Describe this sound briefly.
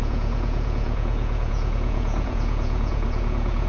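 Narrowboat's diesel engine running at varying throttle while reversing.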